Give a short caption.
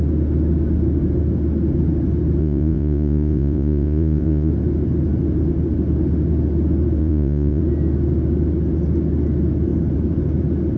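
Steady low rumble of a Boeing 737-700's CFM56-7B turbofan engines and the rushing air, heard from inside the passenger cabin while climbing after takeoff.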